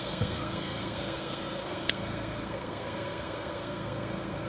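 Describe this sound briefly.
A portable generator running steadily under the microwave's load.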